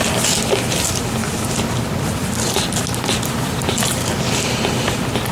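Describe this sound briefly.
Soft scratchy rustling and scattered small clicks as tiny puppies are handled and wriggle on a fleece blanket.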